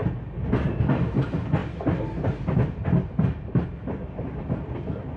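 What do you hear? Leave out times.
Indian Railways passenger coach running along the track, heard from aboard: a steady low rumble of wheels with sharp clickety-clack as they cross rail joints and points.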